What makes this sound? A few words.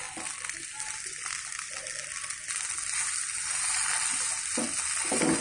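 frying food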